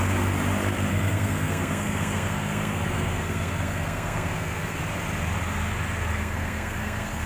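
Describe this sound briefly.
Road traffic passing on a wet road: motorcycles and a car go by first.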